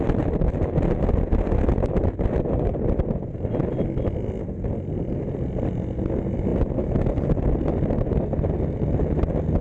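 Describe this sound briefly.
Motorcycle riding along a road, heard from a camera mounted on the bike: steady wind rush over the microphone with the engine running underneath.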